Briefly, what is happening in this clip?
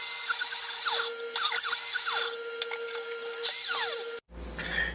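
Countertop blender motor running and whirring, blending a liquid marinade.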